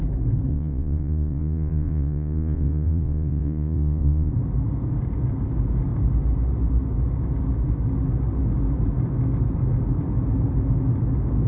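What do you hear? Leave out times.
Steady low rumble of engine and tyre noise inside a car cruising on an asphalt highway.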